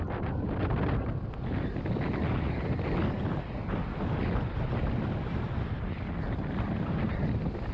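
Wind buffeting the microphone of a snowboarder's body-mounted action camera during a fast run through deep powder: a steady, uneven rushing noise, with the board's hiss through the snow beneath it.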